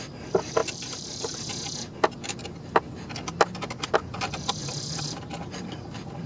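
Small sharp metal clicks and taps of an Allen key working a bolt loose from the crash-bar clamp. A high insect buzz comes in twice in the background, each time for a second or so.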